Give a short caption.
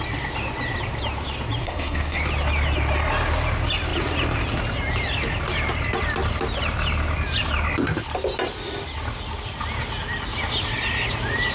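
Small birds chirping and singing around a garden.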